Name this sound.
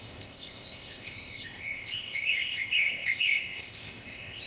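bird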